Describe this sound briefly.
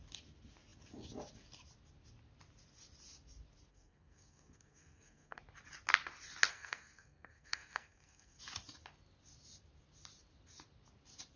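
Origami paper rustling and crinkling as hands fold and crease it, in short scattered crackles.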